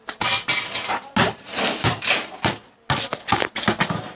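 A basketball thudding on a concrete yard and hitting a small wall-mounted hoop: several sharp thuds with clattering between them.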